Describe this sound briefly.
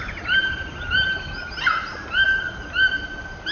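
A sequence of toucan calls, one species after another. First comes a series of short calls over a steady high tone.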